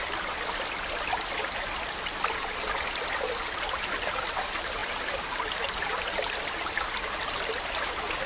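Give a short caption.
Small stream of water running and trickling over stones, a steady babble with no change.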